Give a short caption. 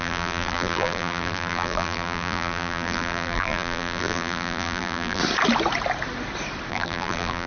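Water splashing and lapping as a Newfoundland puppy paddles through a shallow stream, over a steady background of running water.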